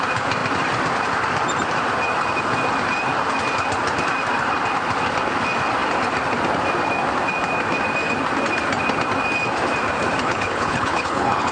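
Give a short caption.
Miniature live-steam locomotive running on its track.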